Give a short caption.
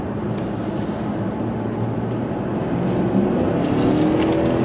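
Mercedes-Benz S500L's twin-turbo V8 pulling under acceleration.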